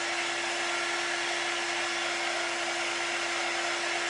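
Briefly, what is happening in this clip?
Handheld craft heat tool running steadily, its fan blowing hot air with an even whir and a steady hum, drying wet ink paste on a glass.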